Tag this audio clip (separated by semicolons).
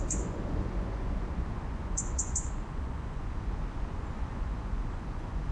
england; platform; plane; train; station; bitterne; railway